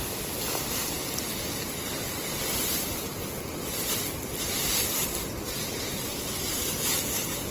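Dry cut grass rustling and crackling as it is scooped and pressed together by hand into a bundle.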